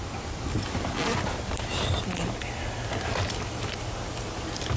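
Scattered clicks, taps and short rustles of car wiring being handled under the dashboard, over a steady low hum.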